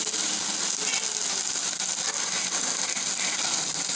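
Nsenene grasshoppers sizzling as they fry, a steady hiss with many small crackles.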